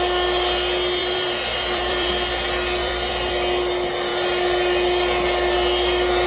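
Vacuum cleaner running, a steady motor whine over the rush of air.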